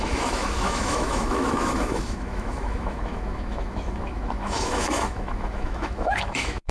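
Close-up eating sounds of a scallop with glass-noodle vermicelli: the noodles being slurped in and chewed, in two longer noisy stretches, then a few short clicks and small squeaks of the mouth near the end. A steady low hum runs underneath.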